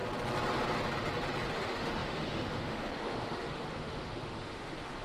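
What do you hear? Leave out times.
Falcon 9 first stage's nine Merlin engines firing at full thrust during ascent.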